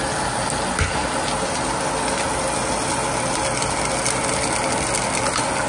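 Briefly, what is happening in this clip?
Butter sizzling steadily in a nonstick frying pan on an induction burner.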